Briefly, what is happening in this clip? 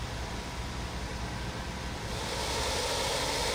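An engine running steadily with a low hum.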